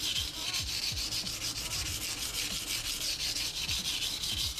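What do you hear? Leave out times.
Steel blade of a Nishida kurouchi petty knife scraping back and forth on a coarse 220-grit Naniwa whetstone in quick, even strokes under heavy pressure, grinding away steel to take out a chip in the edge.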